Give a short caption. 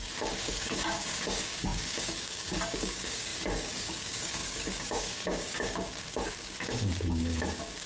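Chopped onion and shallots sizzling in hot oil in a stainless steel pan while being stirred, the utensil clicking and scraping against the pan again and again.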